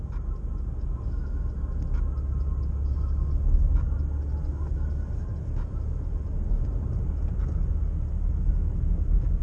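Car interior while driving on a snowy road: a steady low rumble of engine and tyres, with a few faint light clicks.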